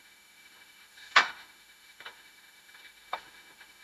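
Slow footsteps on a floor: one sharp, loud step about one and a half seconds in, then two quieter steps about a second apart, and a short rustle near the end.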